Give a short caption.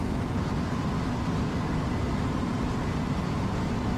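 Large farm harvest machinery running steadily, a continuous engine hum with a few held tones.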